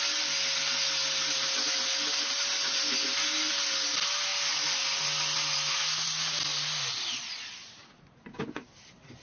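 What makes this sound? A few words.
electric sander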